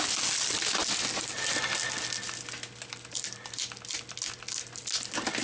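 Plastic shrink wrap crinkling and crackling as hands work it loose and pull it away, in an irregular run of crackles that are loudest at the start and again near the end.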